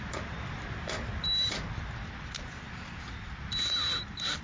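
DeWalt cordless drill running in two short bursts with a high whine, starting screw holes through the back wall of a gutter, with a few sharp clicks and knocks of metal and tool between.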